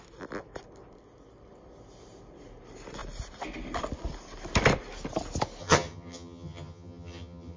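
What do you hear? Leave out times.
Handling noise from a phone camera being picked up and moved on a tabletop: light scrapes and clicks.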